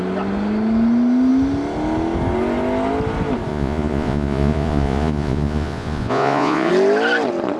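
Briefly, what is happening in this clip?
McLaren 650S's twin-turbo V8 with an Akrapovic titanium exhaust, accelerating hard in a run of short clips. The engine note climbs and drops back at each gear change, with a few quick fly-bys.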